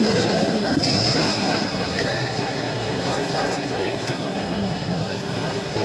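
Badminton rally: several sharp racket hits on the shuttlecock about a second apart, with a short high squeak of a shoe on the court floor about half a second in, over the echoing chatter of a large indoor hall.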